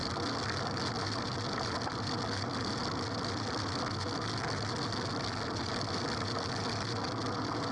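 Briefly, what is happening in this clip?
Steady wind rush and road rumble picked up by a camera riding on a moving road bicycle, heaviest in a low rumble.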